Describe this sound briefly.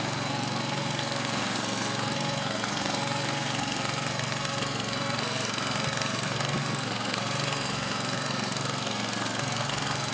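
Kohler 25 hp gasoline engine running steadily at an even speed, driving a small 25-cubic-foot feed mixer as it tumbles hay.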